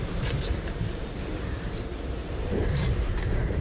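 Cardboard matchboxes being set down and pushed together on a table by hand: a few faint light taps, one about half a second in and a couple around three seconds in, over a low rumble.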